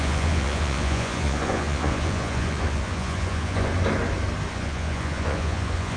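Rain falling on a flooded street: an even, steady hiss over a constant low rumble.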